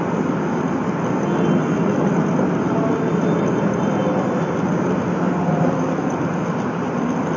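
Steady background hiss of room tone, with no distinct sound events.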